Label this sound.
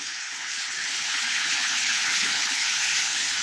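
water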